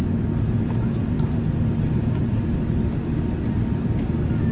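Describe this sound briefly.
Steady cabin noise of an Emirates Airbus A380 in flight: the constant low rumble of its turbofan engines and the airflow, with a steady low hum running through it.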